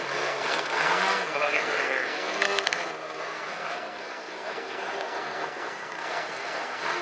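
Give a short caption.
Two giant-scale RC aerobatic planes' 120cc Desert Aircraft twin-cylinder two-stroke gasoline engines, throttling up and down through aerobatic manoeuvres so the pitch keeps wavering.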